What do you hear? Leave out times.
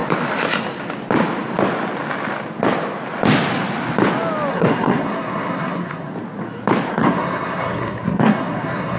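Fireworks display.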